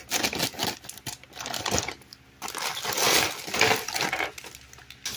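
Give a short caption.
Plastic candy packaging crinkling as it is handled, in irregular bursts with quieter pauses between.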